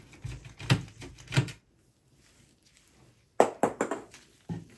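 Screwdriver backing a small screw out of a steel PC chassis: a few light clicks and ticks, then a short gap. About three and a half seconds in, a quick cluster of louder metallic clicks follows as the screw and chassis are handled.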